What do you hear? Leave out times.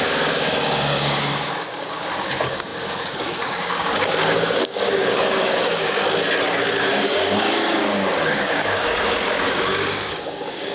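The 2.0 HDi diesel engine of a lifted Suzuki Vitara working off-road, its revs rising and falling several times.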